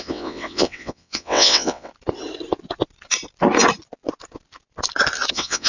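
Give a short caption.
Close-miked eating of braised beef bone marrow: sucking the marrow out of the bone and chewing it.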